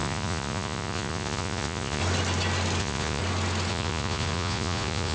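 Farmall 1066 tractor's six-cylinder diesel engine running steadily while it pulls a rotary cutter through the grass, growing slightly fainter as it moves away.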